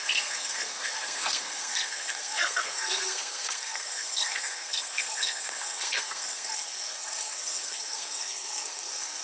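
Wild bush ambience: steady, high-pitched insect chirring, with scattered short clicks and chirps. A few sharp knocks stand out, two of them near the start and one between five and a half and six and a half seconds in.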